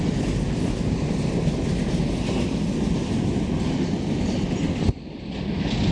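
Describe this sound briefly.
Covered hopper cars of a CN freight train rolling over a concrete railway overpass: steady noise of steel wheels running on the rails.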